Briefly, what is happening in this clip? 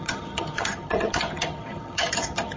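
Light metal clicks and taps from a wrench snugging the nut that holds a change gear on a mini lathe's gear train, with the gears' teeth clicking as they shift.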